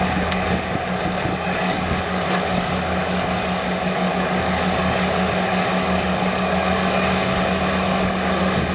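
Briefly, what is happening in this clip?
Steady drone of farm diesel engines, a straddle grape harvester working the vine rows and a narrow vineyard tractor with trailer close by.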